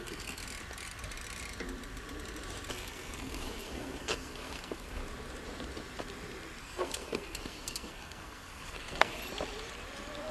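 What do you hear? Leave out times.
Cube Stereo Hybrid 140 electric mountain bike rolling down a dirt trail: tyres rumbling and the drivetrain rattling and clicking over bumps.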